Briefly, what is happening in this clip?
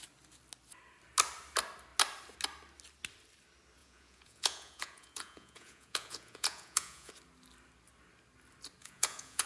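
Hands squeezing and pressing soft sprinkle-and-glitter slime, giving sharp sticky clicks and pops in several short clusters.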